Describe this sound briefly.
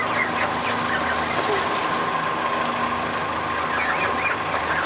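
Young mallard ducks peeping, many quick high rising chirps coming in bunches, over a steady tone underneath.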